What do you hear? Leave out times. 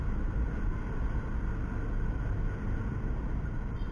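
Honda Click 150 scooter riding along a city street: steady engine and road noise, with heavy low wind rumble on the microphone.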